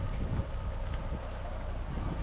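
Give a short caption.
Old truck engine idling, a steady low even rumble.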